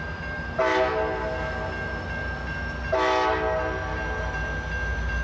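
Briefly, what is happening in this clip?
Locomotive air horn sounding four blasts in the long-long-short-long pattern used for a grade crossing, the last blast held the longest. A steady low train rumble runs underneath.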